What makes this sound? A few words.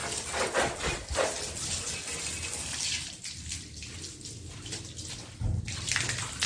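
hose water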